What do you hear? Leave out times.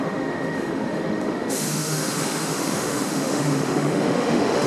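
R62A subway train leaving the station.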